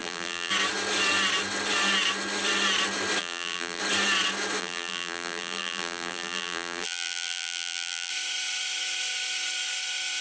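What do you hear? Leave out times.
A tool post grinder, a small motor-driven spindle with an abrasive stone, grinds the face of a hardened 4140 steel block spinning in a lathe.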